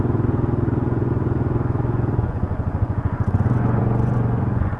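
ATV engine running steadily under throttle while crawling over rocks through a shallow creek. The throttle eases off about halfway, then the revs rise again.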